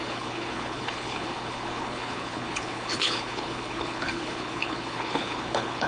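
Eating sounds: a wooden spoon scooping mapo tofu from a ceramic bowl, with soft wet chewing and mouth sounds and a few sharp taps of spoon on bowl, the loudest about halfway through and two more near the end, over a steady low hum.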